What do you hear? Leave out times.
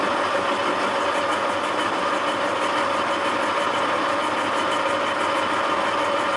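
Thiel Duplex 158 milling machine running steadily while an involute gear cutter pre-cuts (gashes) the teeth of a worm wheel held in a dividing head.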